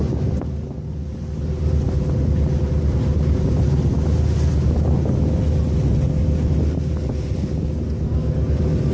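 Motorized outrigger boat's engine running at a steady drone, with wind buffeting the microphone and water rushing past the hull.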